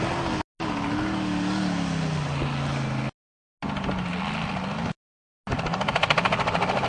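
Off-road buggy engine revving under load, its pitch swinging up and down as it is driven hard through loose sand. The sound cuts out completely three times for a moment. From about three-quarters of the way in, a fast pulsing throb sits over the engine.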